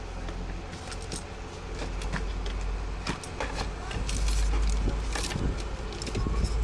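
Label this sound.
traffic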